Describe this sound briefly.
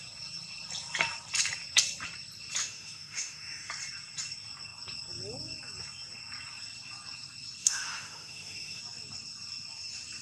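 Steady high insect drone holding two even pitches.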